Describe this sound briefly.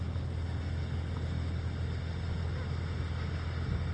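Steady low hum of a cranberry water-reel harvester's engine running, with wind rumbling on the microphone.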